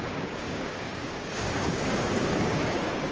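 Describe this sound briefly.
Surf breaking and washing up a sandy beach.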